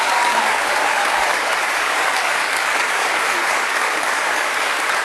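A theatre audience applauding, steady clapping that eases off slightly near the end.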